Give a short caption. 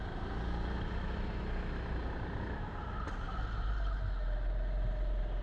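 Go-kart motor running at racing speed, heard from on board, its pitch dipping and rising over and over as the kart slows for corners and speeds up again, over a heavy low rumble.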